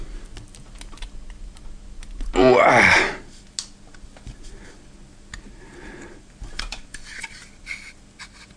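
A man's drawn-out "ooh", falling in pitch, about two and a half seconds in. Around it are faint scattered clicks and handling noises from a vape mod's plastic case and screwed-on tank being worked in the hands.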